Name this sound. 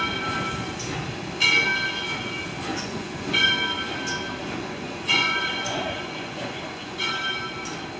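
locomotive bell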